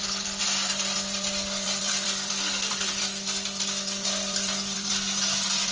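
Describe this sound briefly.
Small electric-motor-driven hammer mill with four beaters running with a steady hum while grinding dried animal manure, with a dense crackling hiss of material being beaten and powder pouring out.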